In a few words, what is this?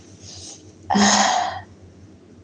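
bottle cap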